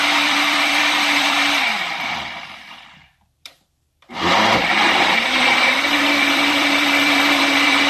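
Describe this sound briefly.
Countertop blender motor running at high speed, blending a smoothie.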